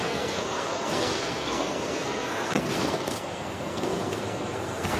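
Skateboard wheels rolling over concrete ramps in a steady rumble, with a few sharp clacks of boards hitting the surface around the middle and again near the end.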